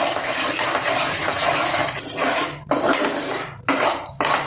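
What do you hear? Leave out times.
Wooden spatula stirring and scraping through boiling jaggery syrup in a nonstick frying pan as a spoonful of ghee melts in, the thick syrup bubbling and sizzling.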